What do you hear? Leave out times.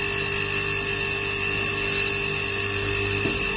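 Electric hydraulic pump of a 4-ton scissor alignment lift running with a steady whine and hum while the platforms rise.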